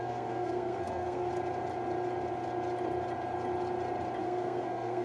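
Grizzly G0602Z metal lathe running with a steady whine from its motor and gears while a drill bit in the tailstock bores into the end of a spinning pin, lubricated with cutting oil. The drilling is going well.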